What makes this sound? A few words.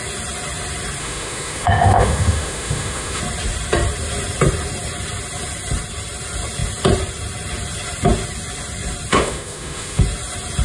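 frying pan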